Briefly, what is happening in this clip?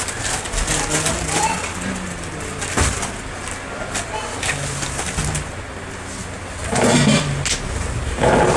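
Low, repeated cooing of a pigeon.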